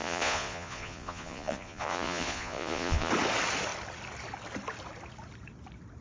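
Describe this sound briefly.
A big hooked sturgeon thrashing at the surface in shallow water.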